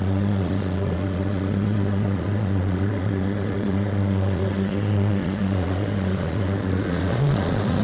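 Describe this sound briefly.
Heavy airport snow-clearing vehicles working.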